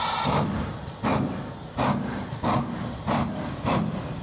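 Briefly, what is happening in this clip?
GWR Manor class 4-6-0 steam locomotive 7827 'Lydham Manor' pulling away with a train.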